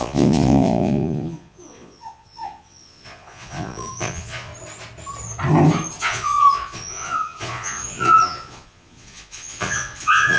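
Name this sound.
dog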